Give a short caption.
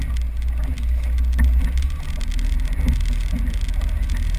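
Wind buffeting the microphone of a bow-mounted camera on a moving inflatable boat, with water rushing along the hull.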